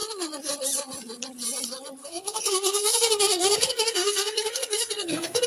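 Electric motor and gearbox of a Carson RC rock crawler whining as it crawls through a shallow stony creek, the pitch sliding up and down with the throttle and getting louder about halfway through.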